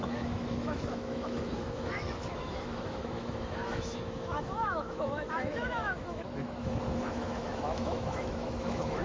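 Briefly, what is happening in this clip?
Steady engine drone of a motorized water craft, with wind and spray noise.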